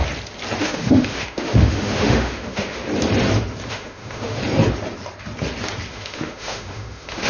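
Crinkling of the plastic wrap around a rolled-up mattress as it is pushed and shifted by hand on the floor, with irregular rustles and a couple of dull knocks about one and a half seconds in.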